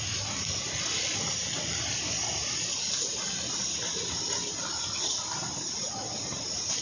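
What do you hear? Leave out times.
Steady high-pitched outdoor hiss, with faint rustling as sheets of cloth and plastic are unfolded and handled.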